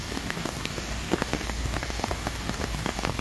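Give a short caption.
Steady rain falling, with many separate drops ticking sharply close by.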